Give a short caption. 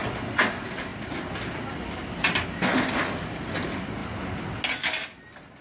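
Guardrite roll-up steel security gate being raised.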